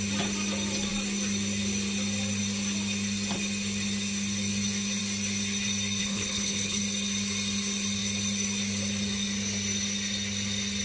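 Brake lathe running, turning a brake disc on its arbor to resurface it: a steady motor hum with a low throb that pulses at a regular rhythm, and a thin high ringing over it.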